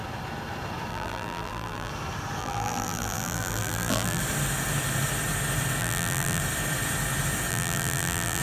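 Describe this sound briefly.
Hardinge HLV-H toolroom lathe: a steady machine hum.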